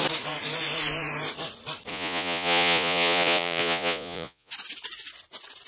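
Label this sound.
rake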